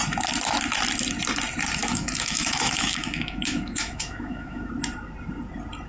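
Crinkling and rustling of a small clear plastic bag and paper as they are handled. It is a dense run of small crackles for about three and a half seconds, then only a few scattered clicks.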